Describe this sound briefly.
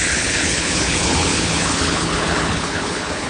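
Steady rain hiss, with a vehicle passing on the wet street.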